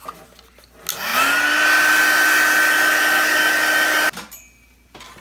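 Handheld electric dryer switched on with a click, its fan spinning up with a rising whine, blowing steadily for about three seconds, then switched off, to dry wet watercolour paper.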